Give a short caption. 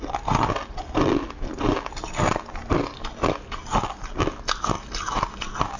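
Sweet ice cubes bitten and crunched between the teeth, a dense run of crisp cracks with chewing in between.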